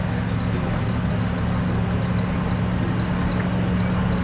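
John Deere farm tractor's engine running steadily at a constant speed while it waits at the start of a pull.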